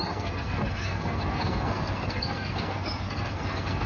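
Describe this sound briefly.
Komatsu crawler bulldozer working under load as it pushes soil and rocks, its diesel engine running with a steady low drone over the rattle of its steel tracks.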